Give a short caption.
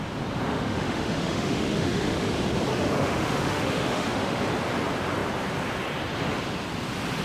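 Ocean surf with waves breaking on the shore, a continuous rushing hiss.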